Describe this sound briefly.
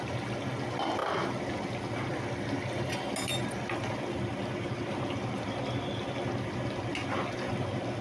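Thick paneer curry gravy bubbling steadily in an uncovered pan.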